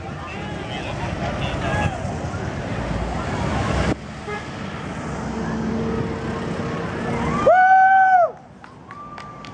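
Motorcade vehicles passing close: engine and road noise build, and a single loud vehicle horn blast sounds for under a second near the end. A fainter, higher steady tone follows just after it, with onlookers' voices in the background.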